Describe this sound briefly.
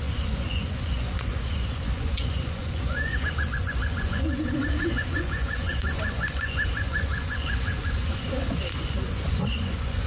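An insect chirping steadily.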